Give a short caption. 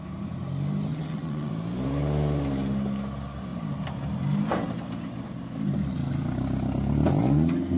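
Off-road 4x4's engine running steadily under load.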